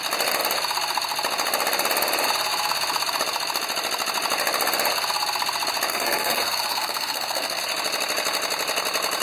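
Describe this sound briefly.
Mazda CT's air-cooled 1147 cc V-twin engine running on a stand through short stub exhaust pipes, with a rapid, even firing beat.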